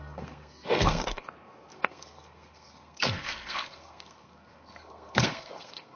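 Wet squelching thuds, three of them about two seconds apart, as salad is pushed by hand into a man's mouth.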